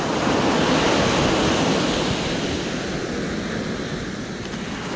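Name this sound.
ocean waves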